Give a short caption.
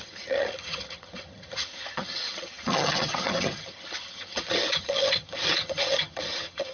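Spyderco Para Military 2 with a Maxamet steel blade repeatedly slicing thick natural-fibre rope on a weighted cutting-test rig: a dry crackle of fibres parting under the blade.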